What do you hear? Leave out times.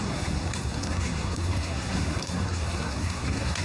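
Fire crackling faintly: a few scattered sharp pops over a low steady rumble.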